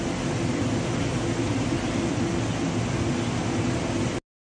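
Steady hum and hiss of aquarium equipment, cutting off suddenly about four seconds in.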